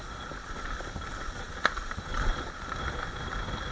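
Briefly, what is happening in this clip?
Mountain bike riding down a rough, stony singletrack, heard from a bike-mounted camera: wind buffeting the microphone over the rumble of tyres on rock, with frequent knocks and rattles from the bike.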